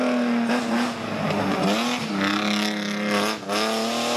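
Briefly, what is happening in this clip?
Competition car engines at hard throttle on a hillclimb, revving up and dropping back again and again through gear changes and braking for the bends. Several cars pass in turn, the last with a deeper engine note.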